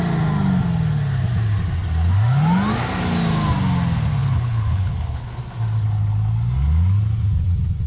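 2012 Chevrolet Camaro ZL1's 6.2-litre supercharged LSA V8 being free-revved while parked. The revs fall away, climb sharply about two and a half seconds in and die slowly back down, then give a smaller blip near the end. A higher whine rises and falls with each rev.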